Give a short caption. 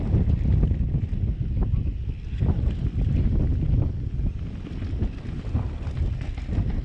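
Wind buffeting the microphone of a handlebar-mounted camera on a mountain bike descending a dirt trail, with the rumble of tyres on dirt and frequent knocks and rattles from the bike over bumps.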